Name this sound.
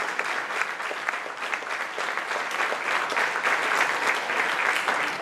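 applause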